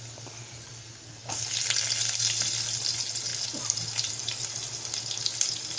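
Garlic frying faintly in hot oil in a small aluminium saucepan, over a steady low hum. About a second in, sliced onions go into the oil and it breaks into a much louder, crackling sizzle that carries on: the onions being sautéed (ginisa) with the garlic.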